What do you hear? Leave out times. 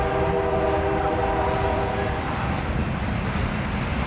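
Freight train rolling past with steady rumble and wheel clatter, while a diesel locomotive's multi-chime air horn sounds a long blast, a short one.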